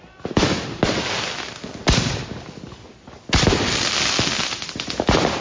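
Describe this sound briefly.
Fireworks going off: about seven sharp bangs at uneven intervals, several trailing off into crackling.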